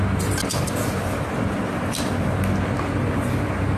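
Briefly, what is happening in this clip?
Kitchen tongs clicking and knocking against a metal saucepan while lifting boiled long beans out.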